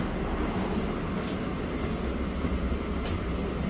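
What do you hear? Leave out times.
Volvo B7RLE bus's six-cylinder diesel engine idling steadily, heard from inside the saloon.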